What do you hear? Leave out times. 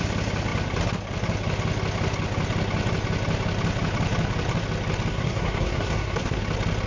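Valmet 361 tractor's diesel engine running at idle, still cold after a start in frost, with a steady knocking beat.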